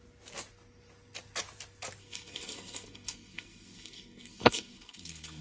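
Scattered light clicks and rustles of boxes and metal parts being handled and shifted, with one sharp, louder click late on, over a faint low hum.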